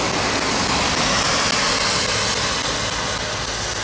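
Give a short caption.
Steady hiss of traffic on a wet road, swelling and easing as vehicles approach.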